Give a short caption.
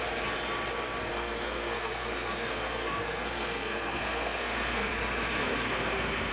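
CNC milling machine cutting a part under flood coolant: a steady spindle and cutting noise mixed with the hiss of coolant spraying.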